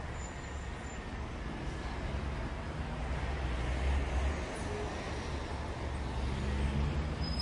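Street traffic noise: a steady low rumble of vehicles that swells twice, with a few thin high tones near the end.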